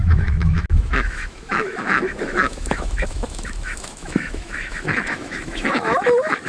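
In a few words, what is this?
duck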